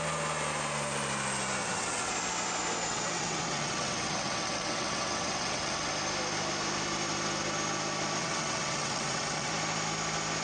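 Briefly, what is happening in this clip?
Volkswagen Passat estate's engine under load on a chassis dynamometer.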